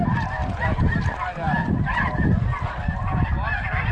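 A large flock of snow geese calling, with many short honks overlapping into a continuous chorus over a low rumble.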